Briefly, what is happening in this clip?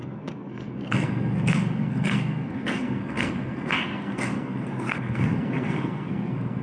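Kitchen knife chopping an onion on a wooden cutting board.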